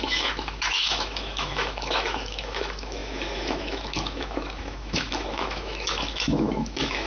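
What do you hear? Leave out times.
Close-miked wet eating sounds from two people eating spicy chicken feet in sauce with their hands: irregular chewing, sucking on the bones and lip-smacking, heard as many sharp wet clicks and smacks, a few much louder than the rest.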